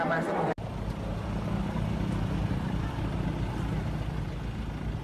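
Car engine idling, a steady low rumble.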